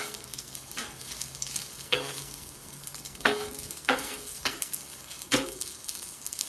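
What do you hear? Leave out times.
Metal spatula scraping and clacking on the steel Blackstone flat-top griddle as spaghetti noodles are tossed, over a steady sizzle of frying.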